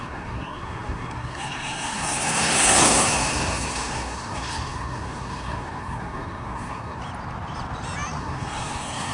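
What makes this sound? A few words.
RC car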